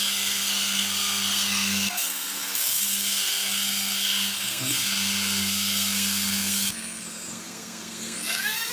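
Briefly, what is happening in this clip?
Electric power saw cutting MDF sheet.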